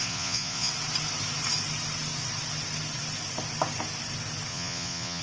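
Wet spice paste of ground coriander, ginger and cumin sizzling in hot mustard oil in a wok, stirred with a wooden spatula, with a few light spatula taps about three and a half seconds in. A steady low hum runs underneath.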